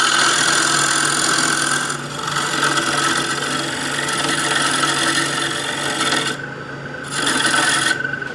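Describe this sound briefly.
Turning gouge cutting into the face of a wooden blank spinning on a wood lathe: a steady scraping hiss of the cut over the lathe motor's hum.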